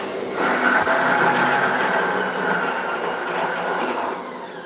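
Electric mixer-grinder running with its steel jar, grinding a green chutney of coriander leaves, garlic, ginger and green chillies. The motor whirs steadily, then its pitch and level fall as it winds down near the end.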